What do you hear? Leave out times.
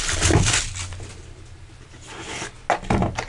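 Plastic shrink wrap being slit and torn off a trading card box, crinkling as it is pulled away, with the cardboard box handled and opened.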